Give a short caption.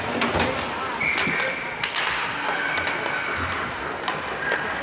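Ice hockey game sound in an indoor rink: scattered voices and calls from players and spectators over repeated sharp knocks of sticks and puck, with the noise of skates on ice.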